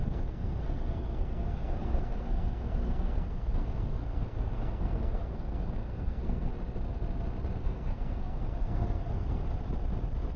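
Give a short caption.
BMW motorcycle being ridden at road speed: a steady, loud rush of wind on the microphone over the running engine, with a faint engine tone that comes and goes.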